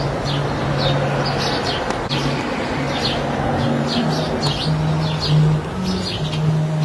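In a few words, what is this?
bird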